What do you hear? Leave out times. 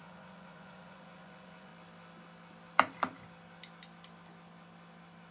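Shrimp-and-vegetable kakiage (tempura fritters) frying in hot oil in a shallow pan.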